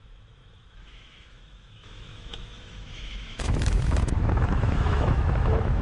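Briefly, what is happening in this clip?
Low street and motorcycle rumble heard from a rider's camera.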